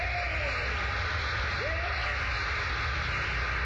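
A congregation responding after a preacher's climactic line: a few voices shout out, one right at the start and another about two seconds in, over a steady loud hiss and low hum from an old recording.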